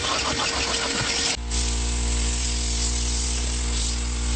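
Carpet-cleaning tools working over a car's floor carpet: a Tornado-style compressed-air cleaning gun and a vacuum. First comes a hissing rush of air with a fast, even rattle. About one and a half seconds in this changes abruptly to a steady motor hum under loud hissing air.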